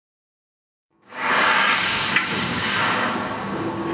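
1000 W fiber laser tube cutter at work on 1 mm stainless square tube: a steady hiss that starts abruptly about a second in, with one sharp click about halfway through.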